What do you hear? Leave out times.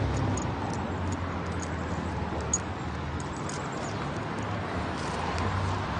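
Steady street background noise with a low traffic hum, sprinkled with faint high clicks.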